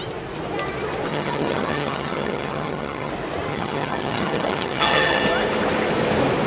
Urb., Salobreña, Granada, Espagne - Plage de Salobrena - Espagne Le marchand de pâtisseries
Plage de Salobrena - Espagne
Le marchand de pâtisseries sur la plage.
ZOO F6